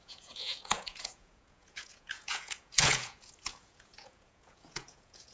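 A cardboard monitor box being pulled open and handled by hand: a series of short tearing and scraping sounds of cardboard, the loudest about three seconds in.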